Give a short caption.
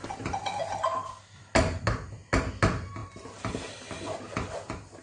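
A wooden spoon stirring and scraping thick semolina-and-milk dough in a metal cooking pot.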